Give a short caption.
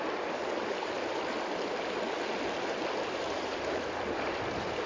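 Shallow creek water flowing and rippling over rocks in a steady rush.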